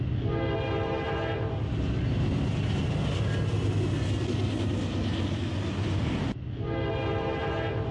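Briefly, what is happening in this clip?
Air horn of a Norfolk Southern GE C40-9W diesel locomotive blowing a series of blasts for a grade crossing: short ones.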